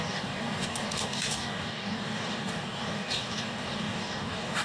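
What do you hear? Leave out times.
Scattered light clicks and taps of a spoon and food being laid onto a burger bun.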